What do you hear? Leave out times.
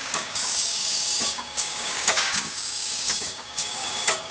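KFP-2 automatic Nespresso-capsule filling and sealing machine running: its indexing chain conveyor and tooling clack and knock repeatedly, with hisses of pneumatic air between the strokes.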